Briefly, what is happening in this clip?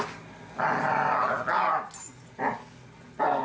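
Large dog 'talking': a run of drawn-out, pitched growling moans and grumbles.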